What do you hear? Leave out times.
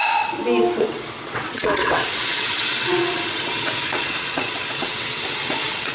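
Beef masala with onions and green chillies sizzling in an aluminium pressure-cooker pot while it is stirred with a wooden spatula.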